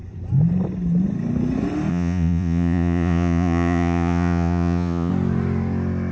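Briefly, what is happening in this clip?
Off-road pickup truck engine revving hard as the truck drives and climbs through dune sand, its pitch repeatedly rising and falling in three long bursts with brief lulls between.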